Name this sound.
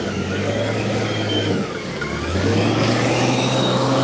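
diesel engine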